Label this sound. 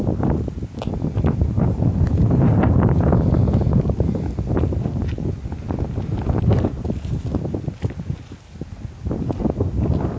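wind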